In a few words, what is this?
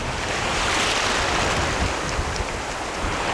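ocean waves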